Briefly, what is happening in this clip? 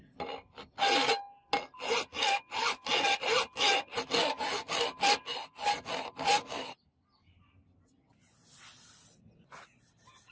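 A steel sword blade being abraded. First comes a run of rasping hand strokes on the steel.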